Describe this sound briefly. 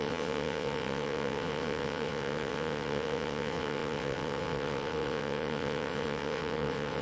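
Self-loading concrete mixer truck's diesel engine running steadily, with a strong steady hum.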